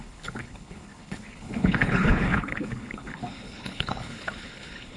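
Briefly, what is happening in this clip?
Scuba diver breathing through a regulator underwater.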